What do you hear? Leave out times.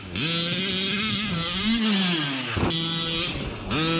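Losi MTXL 1/5-scale RC monster truck's Bartolone-modified Rovan 45cc reed-case two-stroke engine with a Bartolone pipe, being driven hard.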